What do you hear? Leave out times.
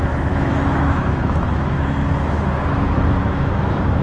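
FPV quadcopter's motors whining in flight, heard from the pilot's position, over steady wind noise on the microphone.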